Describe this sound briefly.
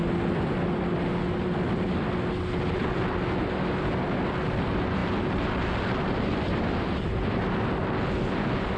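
20 hp Evinrude two-stroke outboard motor pushing a small hydroplane: it runs steadily.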